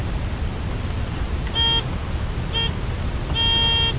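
Metal detector beeping three times as it sounds off on a buried target: a short beep about two seconds in, a briefer one a second later, and a longer one near the end.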